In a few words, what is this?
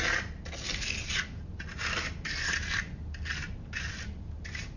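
concrete trowel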